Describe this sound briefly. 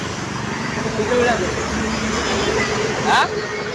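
A few faint low knocks.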